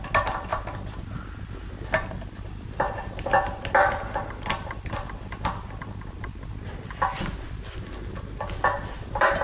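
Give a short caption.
Irregular clinks and knocks as a chrome cross-handle mixer tap and its fittings are handled and fitted against a sink, metal tapping on metal and on the sink body.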